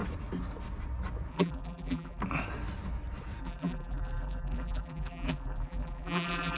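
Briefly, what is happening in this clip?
Handling noise from working loose a plastic interior trim panel with a pry tool: scattered light clicks and knocks.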